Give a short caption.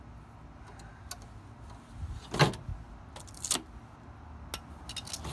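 Scattered sharp clicks and knocks of hands and a plastic ruler handling a car door's window glass.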